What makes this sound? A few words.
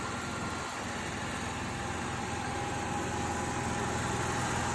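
engine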